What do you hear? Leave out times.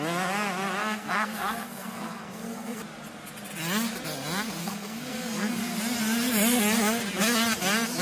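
Several 85cc two-stroke motocross bikes racing past, their engines revving up and down in quick rising glides, loudness swelling and fading as the bikes pass.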